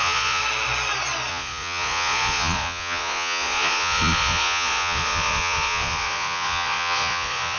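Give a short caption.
Electric drill with a long mixing rod running steadily as it churns a bucket of homemade dishwashing liquid, mixing until the SLES paste dissolves.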